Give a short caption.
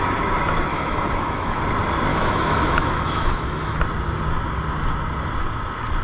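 Semi truck's diesel engine running steadily.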